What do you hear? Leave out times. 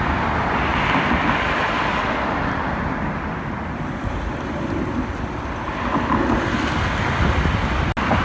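Wind rumbling on the microphone over the steady hiss of road traffic.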